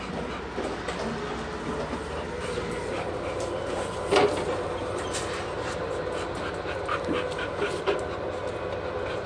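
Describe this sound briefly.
Dog panting steadily while being petted, over a steady background hum.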